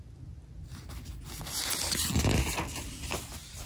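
Paper rustling as a glossy newspaper coupon insert page is turned by hand, loudest about two and a half seconds in.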